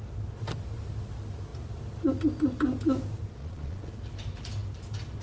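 A woman's short, soft laugh of five quick notes about halfway through, over a low steady hum. Faint scratchy clicks follow near the end.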